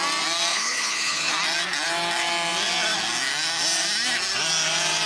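Several fifth-scale gas RC buggies' small two-stroke engines racing, revving up and easing off, their pitches rising and falling over one another.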